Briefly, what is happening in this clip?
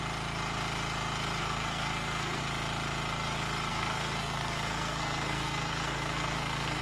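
Bolat Atom 7 hp single-cylinder diesel rotary tiller running steadily under load as its tines churn unploughed soil.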